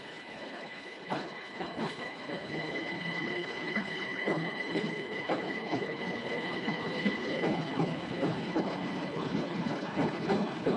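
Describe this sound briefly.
Southern electric multiple unit pulling away from the platform: its traction motor whine rises steadily in pitch as it accelerates, over steady high tones and wheels clicking over rail joints.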